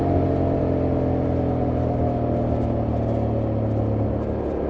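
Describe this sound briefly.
Honda X-ADV 750's parallel-twin engine accelerating hard through the gears.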